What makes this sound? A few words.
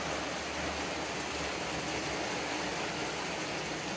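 rain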